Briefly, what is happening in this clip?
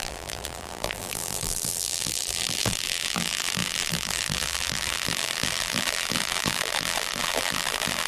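Coca-Cola poured from a plastic bottle into an aluminium cooking pot, fizzing and foaming.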